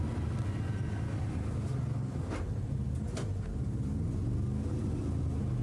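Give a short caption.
BRDM-2 armoured scout car's engine running steadily under load as the vehicle drives on its four main wheels.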